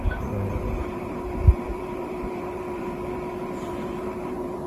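Steady mechanical room hum carrying two steady tones, one low and one higher, with a single low thump about one and a half seconds in.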